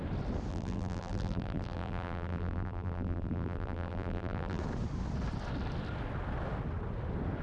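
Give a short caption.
Steady wind rush buffeting the microphone of a skier moving downhill.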